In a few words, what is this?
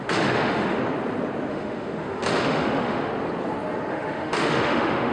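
marching boots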